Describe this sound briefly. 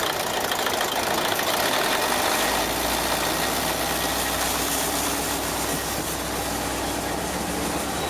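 A Japanese National Railways-type DMH17C straight-eight diesel railcar engine coming up from idle as the railcar pulls away.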